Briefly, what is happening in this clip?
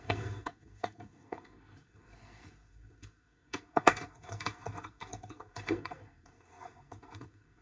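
Irregular light clicks and taps of a screwdriver working small screws into a soldering station's chassis and circuit board, with metal parts being handled.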